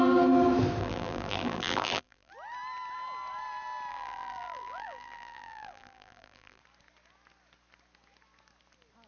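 Girls' choir holding a final chord that fades from about half a second in. A brief burst of noise follows, then the sound cuts off suddenly. Faint wavering tones remain for a few seconds before silence.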